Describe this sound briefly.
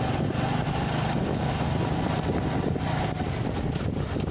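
A vehicle's engine running steadily while driving.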